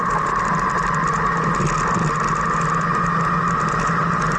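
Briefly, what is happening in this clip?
Car heard from inside the cabin while driving along a gravel and dirt track: steady engine and road noise, with tyres ticking and crunching over loose stones.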